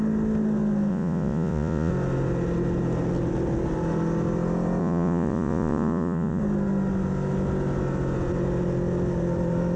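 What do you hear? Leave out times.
Racing vehicle's engine running hard. The revs climb and fall in long sweeps, with a few sudden jumps in pitch at gear changes.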